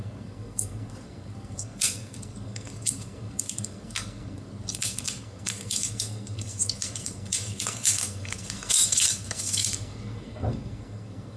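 Crinkly protective wrap being peeled off a new stylus: a run of sharp, irregular crackles that comes thickest near the end.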